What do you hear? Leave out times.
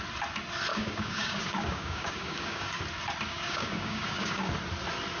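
Automatic iron-wire bucket-handle making machine running, a steady motor hum under a fast, irregular clatter of metal clicks and knocks as it feeds and bends the wire into handles.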